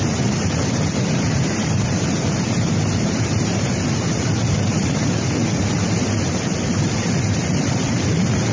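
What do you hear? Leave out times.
Muddy flash-flood water rushing and churning down a street, a loud steady rush of turbulent water.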